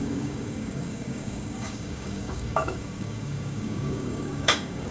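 Cumin and fennel seeds sizzling quietly in hot oil in a nonstick pan: tempering the whole spices before the onions go in. The pan is stirred, with a small knock just under three seconds in and a sharp, louder knock against the pan near the end.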